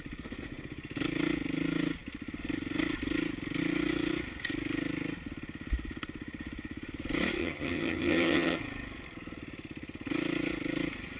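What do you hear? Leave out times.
Dirt bike engine revving up and easing off again and again on rough singletrack, with steady rattling and scraping from the bike over rocky ground.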